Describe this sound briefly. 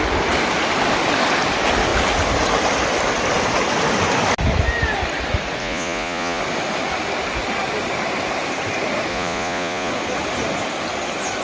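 Crișul Repede river rushing fast, a steady wash of moving water.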